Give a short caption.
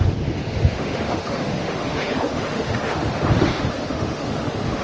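Muddy floodwater rushing, steady and loud.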